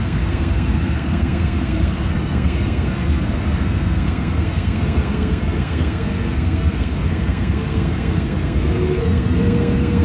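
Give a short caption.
Cabin noise of a Boeing 787-8 taxiing, heard from inside beside its Rolls-Royce Trent 1000 engine: a steady low rumble.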